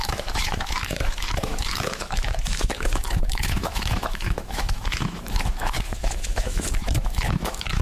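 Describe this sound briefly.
Akita dog eating from a platter of meat and treats close to a microphone: loud, continuous chewing and crunching.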